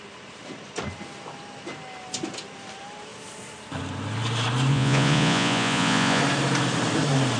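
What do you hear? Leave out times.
Minivan engine pulling away.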